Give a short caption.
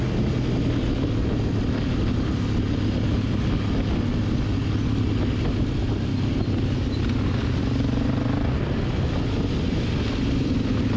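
Honda XR250 Tornado's single-cylinder four-stroke engine running under way on a trail ride, its pitch stepping up and down with throttle and gear changes.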